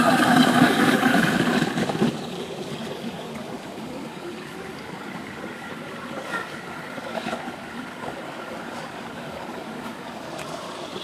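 Shallow stream water trickling and running steadily. It is louder for the first two seconds, then drops to a quieter, even flow with a few faint ticks.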